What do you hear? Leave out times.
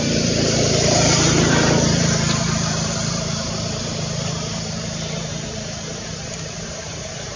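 A motor vehicle passing by.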